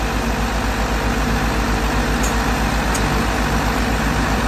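Heavy diesel engine idling steadily, with an even low throb.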